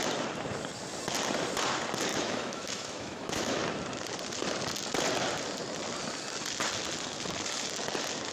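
Firecrackers and a ground firework going off close by: a near-continuous crackle of sharp pops and cracks, with louder bangs every second or two.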